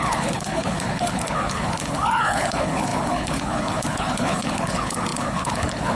South Stoke, Oxfordshire, UK - South Stoke Bonfire
A large crowd are drawn to the bonfire constructed as part of 'South Stoke Fireworks Spectacular'. Recorded using the built-in microphones on a Tascam DR-05.
Reading, Oxfordshire, UK, 6 November 2015, ~20:00